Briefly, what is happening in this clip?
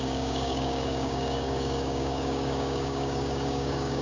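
Engine running steadily with a low throb.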